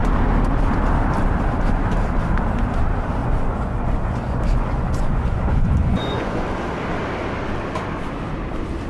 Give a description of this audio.
this is one of my first recordings with my new sony PCM D50 recorder; I was walking in south-southeastern direction; the recording started at the marked point; latitude: 35.82823783098033, longitude: 139.90608483552933) Japan Präfektur ChibaMatsudoShinmatsudo, ５丁目